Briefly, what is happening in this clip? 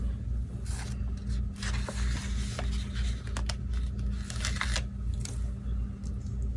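Paper stickers being peeled off a sticker sheet and pressed onto planner pages: soft rustling and peeling in short spells, with a few light taps, over a steady low hum.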